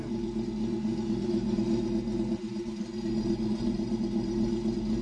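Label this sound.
engine sound simulator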